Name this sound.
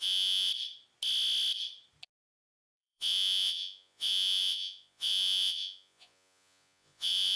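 fire alarm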